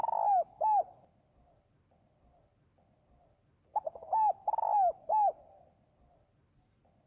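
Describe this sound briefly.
Female spotted dove cooing.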